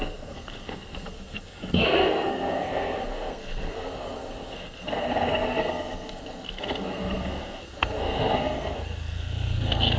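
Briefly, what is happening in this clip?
Heavy breathing close to the microphone, about five long breaths with pauses between them.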